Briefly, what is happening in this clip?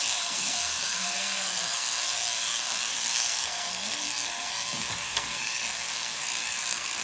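Flexible-drive electric shearing handpiece running steadily, its cutter working back and forth across the comb as it shears through the fleece.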